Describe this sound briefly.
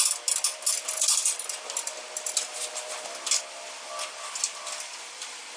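Light metallic clicks, clinks and rattles of a PVF-coated steel brake line and its fittings being handled and fitted along a truck frame.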